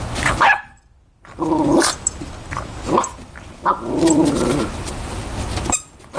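Rottweiler puppy giving a few short barks and a low growl while playing with a plush toy, with a sharp click about six seconds in.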